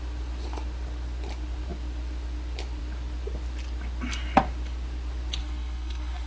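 A man drinking from a cup close to the microphone, with soft wet mouth and swallowing sounds and small clicks. About four and a half seconds in, one sharp knock as the cup is set down on the table. A steady low electrical hum runs underneath.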